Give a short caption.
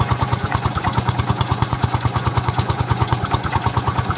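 Petter M pear-top single-cylinder stationary engine running steadily with a rapid, even beat, belt-driving a lighting-set generator.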